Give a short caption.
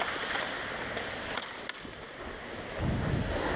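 Ice skate blades scraping and carving on rink ice, heard from a helmet-mounted camera, with a few sharp clicks and low rumbles of wind on the microphone.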